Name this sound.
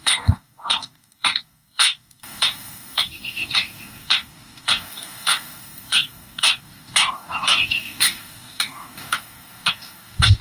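clicking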